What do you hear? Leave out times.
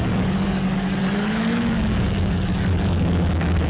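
Gaui 330XS quadcopter's electric motors and propellers humming steadily, heard loud and close from a camera on the craft.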